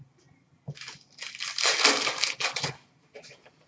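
A foil trading-card pack wrapper crinkling as it is torn open, a burst of about a second and a half in the middle, with a few faint ticks of cards being handled before and after.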